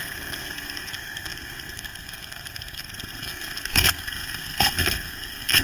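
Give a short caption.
Off-road dirt bike engine running quietly under the onboard microphone.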